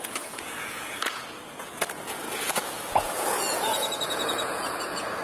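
Skateboard wheels rolling over a concrete bank, with several sharp clacks of the board and one loud knock a little past the middle.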